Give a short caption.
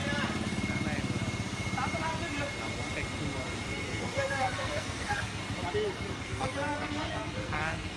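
Air hoses bubbling water hard in live-fish holding tubs, a steady churning that keeps the fish oxygenated.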